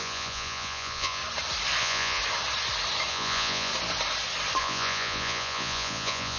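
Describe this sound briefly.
Fish pieces hitting hot oil and masala in a wok: the sizzle jumps up suddenly as they go in and keeps frying while a spatula stirs them, with a few sharp knocks of the spatula against the pan.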